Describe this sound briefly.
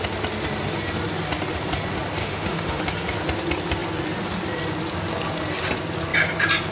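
Creamy vegetable curry simmering in a kadhai, a steady low bubbling hiss.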